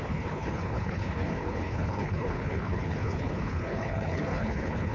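Steady low hum inside a Siemens C651 metro car standing at a station platform, from the train's onboard equipment, with no clatter of running.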